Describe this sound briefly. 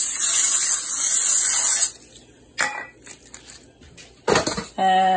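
Aerosol coconut oil cooking spray hissing steadily from the can as it greases the bottom of an aluminium foil baking pan.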